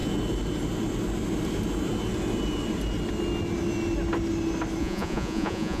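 Steady jet-engine and airflow rumble heard inside the cabin of a Boeing 757-300. A faint tone slides slightly lower through the second half, with a few faint clicks.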